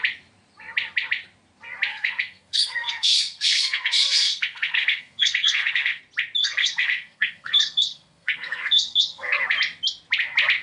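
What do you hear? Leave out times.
Several caged common quails calling over and over, short sharp calls repeated in quick series and overlapping from bird to bird.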